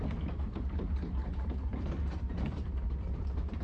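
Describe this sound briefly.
Log flume boat hauled up a chain lift hill: the lift chain runs with a steady low drone and rapid clattering clicks under the hull.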